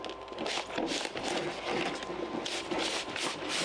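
A heavy boxed item being handled and unpacked: repeated rubbing, scraping and knocking.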